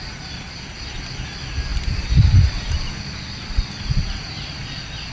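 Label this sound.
insects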